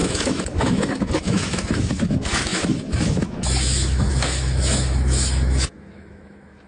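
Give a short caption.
Plastic packaging crinkling and rustling as wrapped items are handled and put away, with many small clicks.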